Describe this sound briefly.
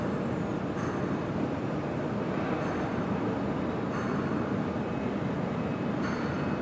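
Steel tube processing line running.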